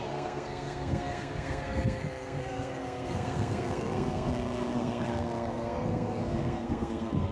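Piston engine of a radio-controlled model aircraft running steadily, its pitch drifting gently down and up, with a few low thumps on the microphone.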